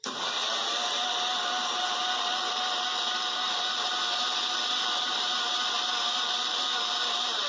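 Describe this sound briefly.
Electric mixer-grinder (Indian 'mixie') blending milk and sattu in its steel jar: a few light knocks as the jar is seated.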